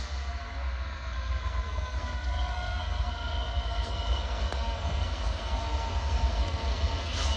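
A train running by, with a steady whine that drifts slowly down in pitch over a low rumble, and a single sharp clack about halfway through.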